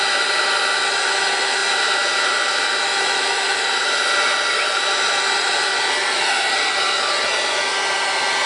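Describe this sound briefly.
Craft heat tool running steadily, blowing hot air to dry a layer of watercolor paint. It makes an even rush of air with a steady motor whine.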